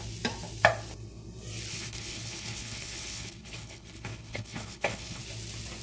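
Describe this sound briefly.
Chicken of the woods mushroom strips and garlic sizzling as they fry in a frying pan. A utensil clicks and scrapes against the pan as they are stirred.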